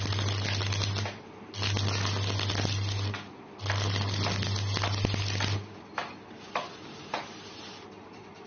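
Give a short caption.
Electric arc welding.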